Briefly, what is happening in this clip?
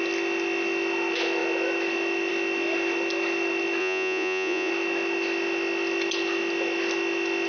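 A steady, even hum from a small motor or electrical appliance, with a few short clicks and taps from bamboo skewers and meat being handled in a bowl.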